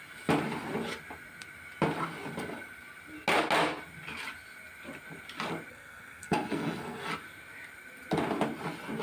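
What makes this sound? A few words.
spoon in pot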